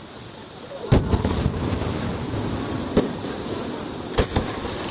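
Aerial firework shells bursting: a series of sharp bangs, the loudest about a second in with two smaller ones right after it, then more near three and four and a half seconds in, each trailing off in a low rumbling echo.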